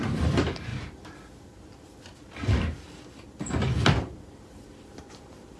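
A wooden dresser drawer slid shut by hand over about a second, followed by two short handling noises a little later.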